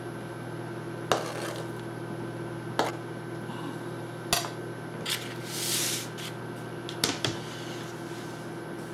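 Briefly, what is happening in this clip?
Chef's knife cutting and dicing a yellow bell pepper on a plastic cutting board: scattered single knocks of the blade on the board, and a few brief scraping sweeps as pieces are pushed across it, over a steady faint hum.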